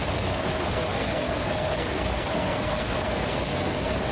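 A passenger boat's engine running steadily under way, with a constant hum over a steady rush of water along the hull.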